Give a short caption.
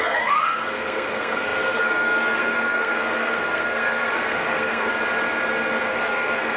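Daewoo ACE HM 800 horizontal machining center running.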